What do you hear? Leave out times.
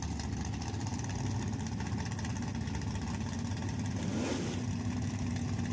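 Chevrolet Nova drag car's engine idling with a steady, lumpy note for most of the stretch.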